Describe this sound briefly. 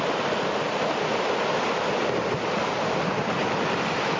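Large rockfall: a collapsing rock pinnacle and the debris pouring down the mountainside make a loud, steady rushing rumble.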